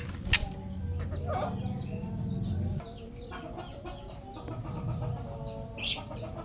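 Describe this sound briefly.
Young white-rumped shama (murai batu) in its cage: scattered short, sharp high chirps and clicks, with lower clucking calls and a low steady hum behind them for most of the time.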